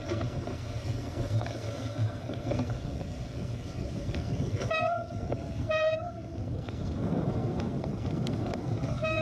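Wind rushing over a bike-mounted action camera and knobby tyres rolling over wet, muddy grass during a cyclocross race. Two short horn toots come about four and a half and five and a half seconds in, and a held, horn-like tone begins near the end.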